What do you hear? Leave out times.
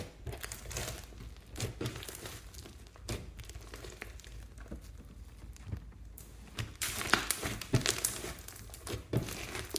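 Hands squeezing and kneading a large mass of glossy slime mixed with foam beads, giving dense, irregular clicks and crackles of the slime working.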